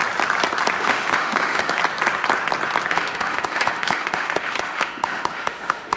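Audience applauding. The dense applause gradually dies down, thinning to a few scattered, distinct claps near the end.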